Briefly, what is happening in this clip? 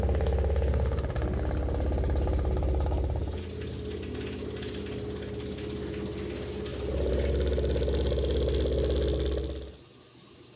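A few sharp knocks and clatters of metal trays being handled.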